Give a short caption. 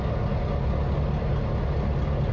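Diesel-electric locomotive T342, a Victorian Railways T class with an EMD two-stroke diesel engine, running light at low speed. The engine runs steadily and grows a little louder as the locomotive draws close.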